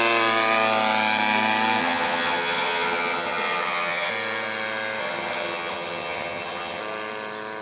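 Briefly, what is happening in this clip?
Radio-controlled scale Cessna model plane's engine and propeller buzzing steadily in flight.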